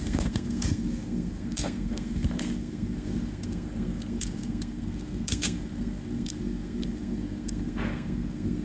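Sharp single clicks of a laptop's pointer buttons, about ten of them at irregular moments, over a steady low hum.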